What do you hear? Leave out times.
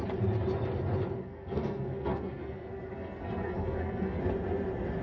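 Steam locomotive running under load, a steady dense rumble with a few sharp metallic clanks.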